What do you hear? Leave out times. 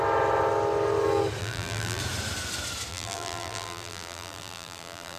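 An approaching Amtrak passenger train's locomotive horn sounds two long blasts and a short one, the opening of the grade-crossing signal, over a low rumble that grows as it nears.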